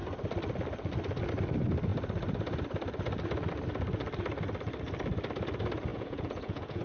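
An engine idling close by, with a rapid even low pulse that swells briefly about one and a half seconds in.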